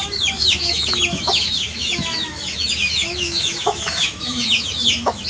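Birds chirping continuously: a dense chatter of many short, high, falling chirps overlapping one another, with a few short lower calls underneath.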